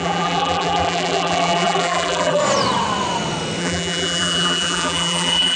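Electric motor and propeller of an E-flite T-28 Trojan RC plane whining in flight, the pitch dropping as it passes about two and a half seconds in. A steady high whine then builds and grows louder near the end as the plane makes a low, fast pass.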